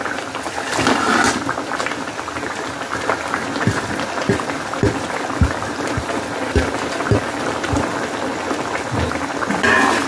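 Thick tomato masala gravy boiling in an aluminium kadai, with irregular small pops of bursting bubbles. A brief louder scrape near the end.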